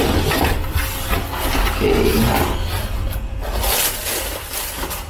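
Tissue paper rustling and crinkling as it is pulled open and handled inside a cardboard shoebox to free a pair of sandals.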